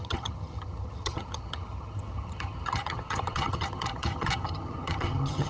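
Typing on a computer keyboard: a few scattered keystrokes, then a quick run of typing from about halfway through.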